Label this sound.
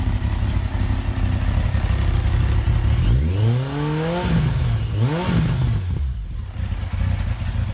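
motorcycle engine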